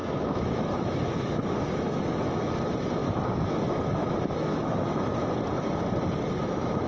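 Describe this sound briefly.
Motorcycle engine running steadily while riding along a road, with wind rushing over the microphone.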